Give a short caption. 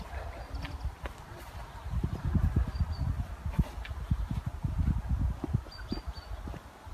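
Footsteps on a garden lawn and handling bumps from a phone carried on a selfie stick, heard through the phone's own microphone as an irregular run of low thumps.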